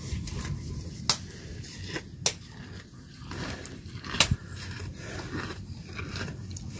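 Cow chewing a mouthful of dry grass stalks: a steady low rustle with a few sharp crunches or snaps, the loudest about four seconds in.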